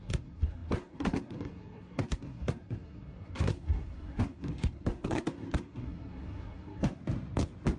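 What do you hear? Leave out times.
Fireworks display.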